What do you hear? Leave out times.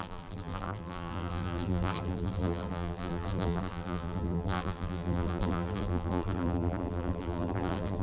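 Wind buffeting the microphone and tyres rumbling over a dirt trail as a downhill mountain bike descends at speed, with scattered knocks and rattles from the bike over bumps.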